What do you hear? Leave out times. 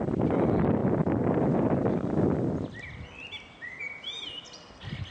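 Wind buffeting the microphone in gusts.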